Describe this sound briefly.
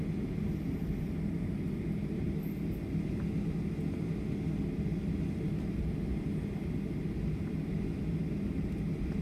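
Steady low drone of a Boeing 737-900's CFM56-7B jet engines at idle while taxiing, heard inside the passenger cabin, with a constant low hum under it.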